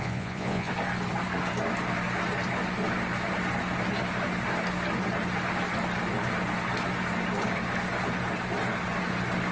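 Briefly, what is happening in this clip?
Small portable countertop dishwasher running its strong wash. Its submersible, magnet-driven impeller pump hums steadily while water sprays and splashes over the dishes and against the inside of the door window.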